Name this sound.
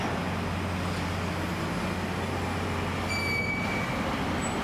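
port machinery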